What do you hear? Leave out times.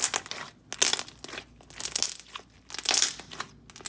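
Glossy, stretchy slime with foam beads being pressed and squished by hand, making wet clicks and pops.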